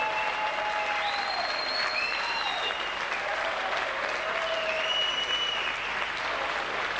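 A crowd applauding, with long, high-pitched whistles and shouts carrying over the clapping.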